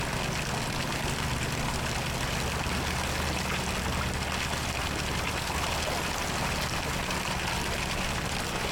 Huangpu District, Shanghai - The sound of water
The sound of water, Traveling by boat on the river, Binaural recording, Zoom H6+ Soundman OKM II
Shanghai, China, 28 November 2013